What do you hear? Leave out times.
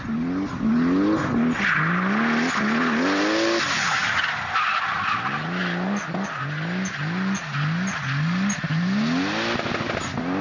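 Toyota 2JZ-GTE twin-turbo inline-six in a Nissan 200SX S13, revving hard again and again as the car drifts.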